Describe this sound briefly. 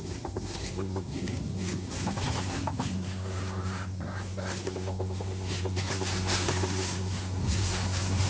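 Chickens clucking softly while scratching and burrowing through a deep pile of dry oak leaves, with a steady crisp rustling and crackling of the leaves.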